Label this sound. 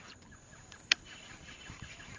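outdoor ambience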